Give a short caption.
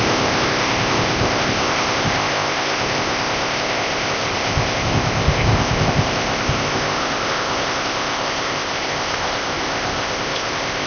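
Heavy rain falling steadily in a thunderstorm.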